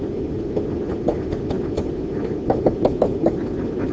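Stylus tapping and scraping on a tablet screen during handwriting: scattered light clicks, with a quick run of four or five about two and a half seconds in, over a steady low background hiss.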